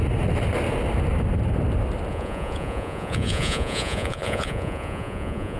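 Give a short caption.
Wind buffeting the microphone of a camera riding on a bicycle, over steady tyre rumble on pavement. Sharp rattling knocks come as the bike jolts over bumps.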